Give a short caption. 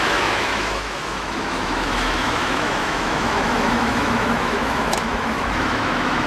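Street traffic: cars driving past, a steady rush of tyre and engine noise with low rumbles that swell and fade as each car passes.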